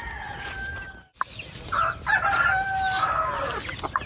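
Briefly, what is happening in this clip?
A flock of Rhode Island Red chickens clucking.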